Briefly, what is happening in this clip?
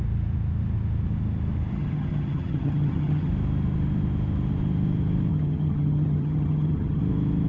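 Harley-Davidson V-Rod Muscle's liquid-cooled V-twin running through Vance & Hines slip-on exhausts with the catalytic converters removed, at riding speed.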